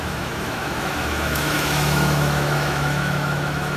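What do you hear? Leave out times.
Street traffic noise.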